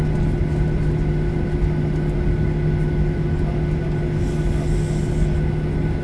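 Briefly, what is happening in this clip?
Jet airliner's engines and cabin noise heard from inside the cabin while taxiing: a steady low rumble with several steady hums, not rising or falling.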